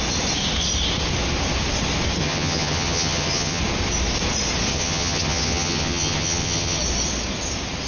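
Steady rain falling on woodland and water, with birds chirping, fading out near the end.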